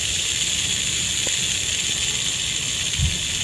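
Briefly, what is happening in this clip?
A fidget spinner coasting flat on a concrete floor, its bearing giving a steady, high whirring hiss that slowly fades as it spins down.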